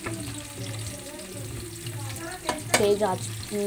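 Sliced onions sizzling steadily in hot oil in a steel kadhai over a high flame, at the start of frying to light golden brown. A metal ladle stirring them clicks against the pan, loudest about three seconds in.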